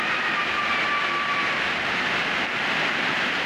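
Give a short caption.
Waterfall pouring off a layered rock ledge into a shallow pool.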